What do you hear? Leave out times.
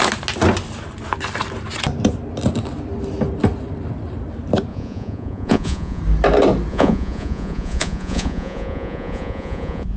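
Bursts of crinkling and rustling as a paper coffee bag is handled and ground coffee is scooped into an espresso portafilter.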